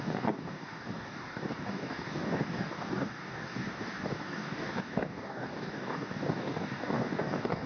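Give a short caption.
Workover rig's engine running steadily as the rig hoists a casing jack on its line.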